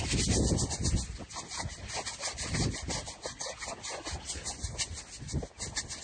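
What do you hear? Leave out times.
Footsteps through tall dry grass: stems crunching and swishing against legs and clothing at a walking pace, with soft thuds of footfalls.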